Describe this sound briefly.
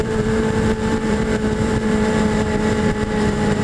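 Honda Hornet 600's inline-four engine pulling at highway speed, its note climbing slowly as the bike gathers speed. Wind rushes over the chin-mounted camera throughout.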